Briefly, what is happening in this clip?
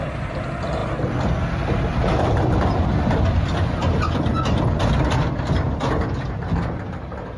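John Deere 6R-series tractor engine running as it tows a silage trailer past at close range.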